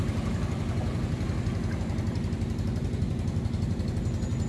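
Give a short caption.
A vehicle engine idling steadily close by, with a fast, even pulse.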